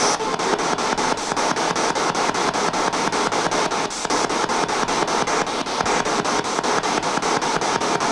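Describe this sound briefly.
Spirit box sweeping through radio stations.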